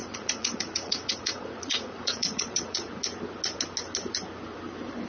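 A quick, slightly uneven series of sharp little clicks, about five or six a second, stopping a little over a second before the end.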